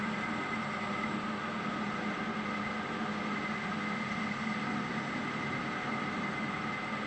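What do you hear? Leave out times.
Metal lathe running steadily with a whine of several steady tones, turning a piston while the tool takes about three thousandths of an inch off its top ring groove.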